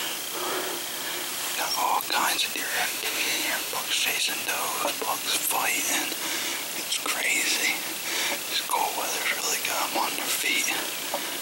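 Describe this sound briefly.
A man whispering close to the microphone, with small clicks from his lips and mouth between words.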